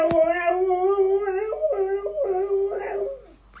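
Siberian husky howling: one long, wavering howl that steps up and down in pitch and stops about three and a half seconds in. A brief click sounds just after it begins.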